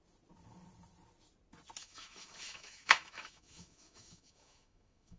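Sheet of paper rustling as it is creased flat along a fold and then opened out, with one sharp snap of the paper about three seconds in.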